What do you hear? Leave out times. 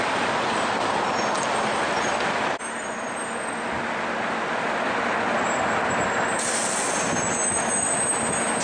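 Toronto Flexity Outlook streetcar rolling slowly around a loop track amid steady traffic noise.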